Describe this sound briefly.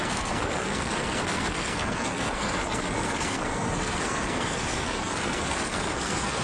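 Steady, loud rush of wind over the microphone mixed with the running noise of a fast express passenger train, heard from the side of the moving coach.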